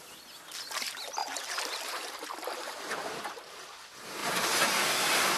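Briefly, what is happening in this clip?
Water ambience.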